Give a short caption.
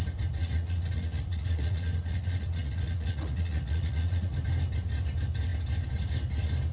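Vortec 383 stroker small-block V8 in a 1978 El Camino starting: a brief cranking sound.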